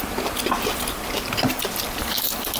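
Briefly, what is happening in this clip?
Close-up crunchy chewing of crispy deep-fried fish pieces eaten bones and all, with a string of short, sharp crunches.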